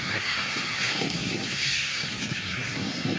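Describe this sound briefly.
Twin-turboprop ATR 72 airliner's engines and propellers running as it moves along the runway for departure: a steady, loud hiss over a pulsing lower drone.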